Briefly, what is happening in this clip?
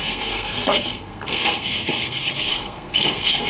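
Grill brush scrubbing back and forth over the hot steel cooking grate of a charcoal kettle grill, a rasping scrape in repeated strokes with a few sharp metal clicks.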